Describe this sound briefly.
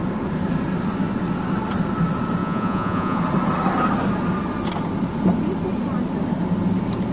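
Car engine hum and road noise heard inside the cabin while driving.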